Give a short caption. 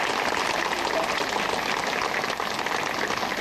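Audience applause, a dense steady clapping that sets in suddenly.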